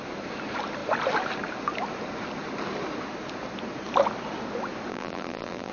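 Bare feet moving in pond water, with a few soft splashes and swishes: a cluster about half a second in and another about three and a half seconds in.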